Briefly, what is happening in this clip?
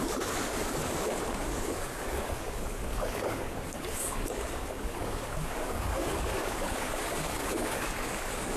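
Strong wind blowing on the microphone over the steady wash of sea waves.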